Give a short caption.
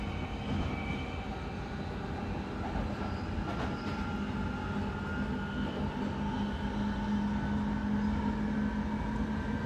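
A London Underground 1996 Tube Stock train accelerating, heard from inside the carriage. The Alstom GTO traction motors whine in several tones that climb slowly in pitch, over a heavy rumble of wheels on rail with a few knocks.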